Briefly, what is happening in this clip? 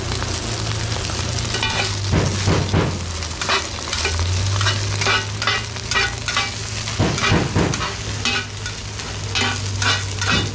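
Hoi tod batter frying in hot oil in a wide black pan, sizzling steadily, while a metal ladle and spatula scrape and clack against the pan over and over as the batter is pushed and turned. A low steady hum runs underneath.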